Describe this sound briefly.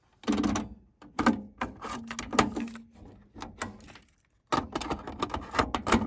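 Onkyo TA-RW244 dual cassette deck's transport buttons pressed and its tape mechanism engaging, in several bursts of rapid clicking and clattering with short pauses between.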